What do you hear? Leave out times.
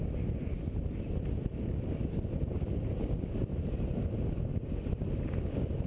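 Loud steady wind rumble buffeting a helmet-mounted GoPro HD Hero's microphone as a mountain bike runs fast down a dirt trail, mixed with tyre and bike rattle.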